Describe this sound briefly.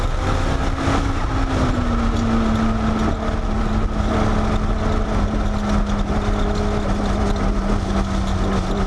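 Porsche 930 Turbo's air-cooled turbocharged flat-six under load, heard inside the cabin, its note climbing slowly and dropping several times with shifts and lifts over steady road and wind rumble. The car is running with its exhaust header slip joints freshly repaired to cure leaks and lost boost.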